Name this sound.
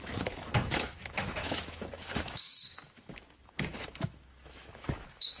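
whistle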